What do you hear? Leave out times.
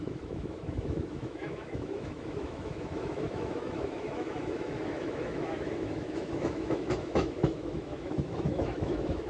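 Passenger train running at speed, its wheels rattling on the rails as heard from an open coach door.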